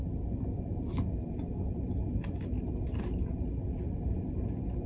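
Steady low machinery hum of a ferry under way, heard inside a passenger cabin, with a few faint crisp clicks about a second in and again around two and a half to three seconds in.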